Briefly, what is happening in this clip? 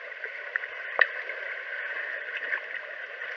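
Swimming-pool water heard underwater, a steady muffled rushing and bubbling from swimmers' strokes.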